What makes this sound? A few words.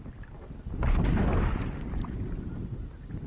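kayak paddle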